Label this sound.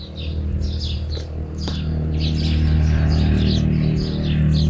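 bird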